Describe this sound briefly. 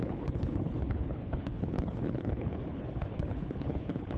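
Fireworks display: aerial shells bursting one after another in a dense, continuous run of bangs and sharp cracks.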